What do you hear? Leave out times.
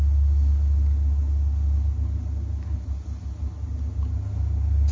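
Schindler S-Series passenger lift car travelling between floors: a steady low rumble of the moving car.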